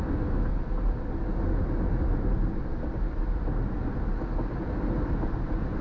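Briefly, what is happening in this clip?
Steady road and engine noise of a car at freeway speed, heard inside the cabin: a low, even rumble from the tyres on the concrete pavement. A few faint ticks sound over it.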